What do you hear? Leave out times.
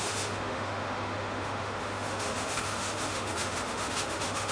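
Peeled mountain yam (yamaimo) grated by hand on a white grater: a continuous rapid rasping scrape of the yam worked back and forth across the teeth.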